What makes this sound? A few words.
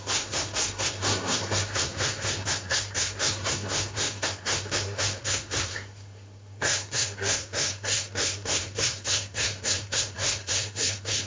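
spray bottle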